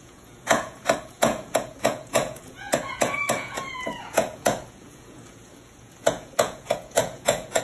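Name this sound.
spoon on pan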